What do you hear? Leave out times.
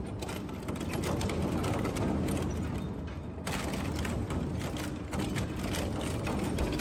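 DS46120 twin-shaft shredder with hooked cutters tearing up an aluminium engine casting. Dense, irregular cracking and crunching as the metal breaks apart, over the steady noise of the running rotors.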